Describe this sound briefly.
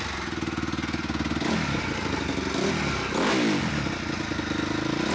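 2007 Honda CRF250R's four-stroke single-cylinder engine, fitted with a Pro Circuit T-4 dual exhaust, idling steadily.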